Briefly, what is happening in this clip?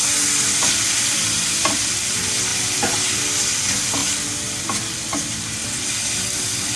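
Chicken pieces and onion sizzling in oil in a nonstick frying pan, a steady hiss.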